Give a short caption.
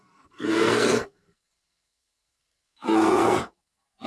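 Bear roaring.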